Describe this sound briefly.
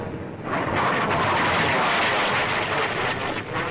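Bombs exploding in a heavy, continuous barrage.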